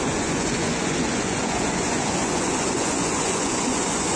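Sea waves breaking on the beach, heard as a steady rush of surf.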